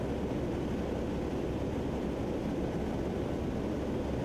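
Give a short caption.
Steady drone of a C-130 Hercules' four turboprop engines and propellers heard from aboard the aircraft in flight.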